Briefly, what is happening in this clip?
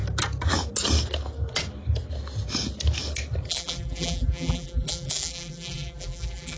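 Hard plastic LEGO pieces and toy figures clicking and knocking as they are handled and moved, with irregular sharp clicks throughout.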